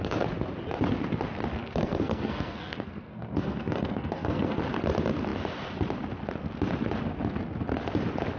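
Fireworks going off in a dense, unbroken barrage: many sharp bangs and crackles overlapping with no pause.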